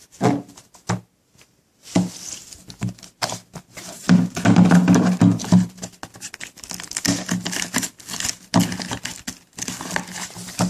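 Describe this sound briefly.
Plastic shrink-wrap being torn open and peeled off a Blu-ray case.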